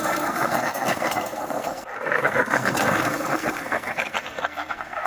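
Electric off-road scooter's rear wheel spinning on loose gravel, grinding and spraying stones in a dense crackle. There is a short break about one and a half seconds in, and the sound dies away at the very end.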